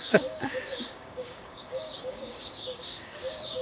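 Garden birds calling: short high chirps repeated all through, over a faint low note that comes and goes. A brief laugh and a few small clicks sound in the first half-second.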